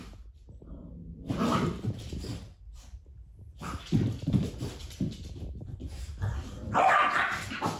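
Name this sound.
dog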